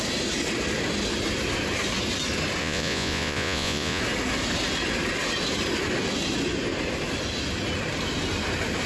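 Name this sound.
freight train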